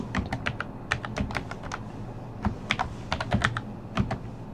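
Typing on a computer keyboard: quick, irregular runs of keystroke clicks, with a pause of about a second partway through.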